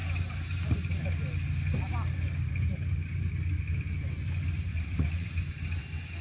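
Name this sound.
shouting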